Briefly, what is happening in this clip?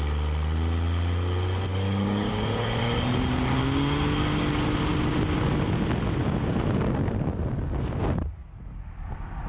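Cummins diesel pickup engine pulling hard under acceleration.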